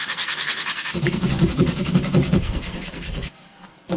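Scrunched aluminium foil wet with Coke scrubbed fast back and forth on a chrome metal lure, a rapid scratchy rubbing of several strokes a second that gets heavier after about a second and stops about three and a half seconds in. The foil is lifting salt and corrosion off the old chrome. A brief knock follows near the end.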